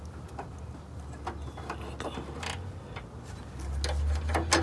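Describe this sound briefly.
Light metallic clicks and clinks of two joined combination wrenches on the serpentine belt tensioner bolt as the spring-loaded tensioner is eased back.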